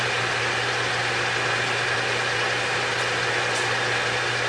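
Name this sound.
lathe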